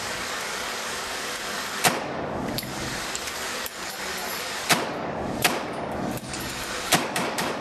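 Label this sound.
rifle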